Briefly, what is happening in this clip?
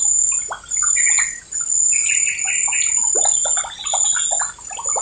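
Insects trilling in a high, steady pulsing buzz.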